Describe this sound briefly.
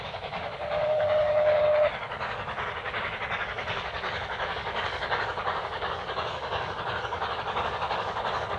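Narrow-gauge steam locomotive working a train of coaches, its running noise growing louder as it approaches.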